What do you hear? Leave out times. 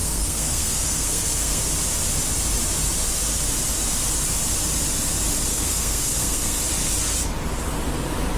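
Iwata Supernova spray gun hissing as it sprays metallic silver base coat, in passes.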